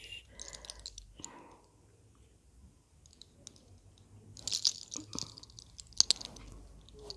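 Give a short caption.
Fingers rubbing and scratching through hair and over the scalp during a head massage.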